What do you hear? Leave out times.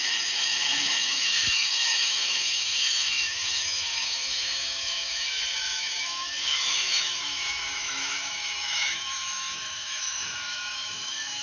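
Angle grinder cutting a ceramic tile.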